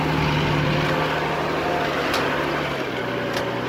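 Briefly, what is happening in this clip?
Off-road vehicle's engine running under load over a rough dirt track, its pitch dropping and rising as the driver works the throttle, with a few sharp knocks from the body jolting over bumps.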